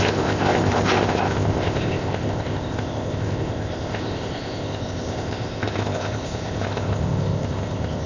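Steady engine and road noise from inside a moving vehicle, with a low hum throughout and a few short rattles about half a second in.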